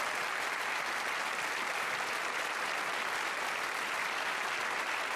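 Studio audience applauding, a dense, even clapping at a steady level.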